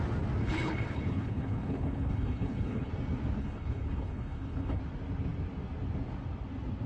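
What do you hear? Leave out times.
NSW 620/720 class diesel railcar set moving off, wheels rumbling on the track and engine running, slowly fading as it goes.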